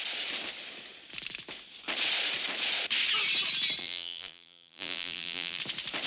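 Heavy gunfire: many rifle and machine-gun shots in rapid succession, breaking off briefly a little past halfway and then starting again.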